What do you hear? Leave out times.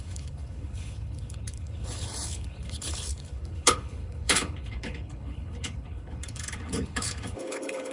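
Steel bracket being handled and test-fitted against a car's front-end radiator support.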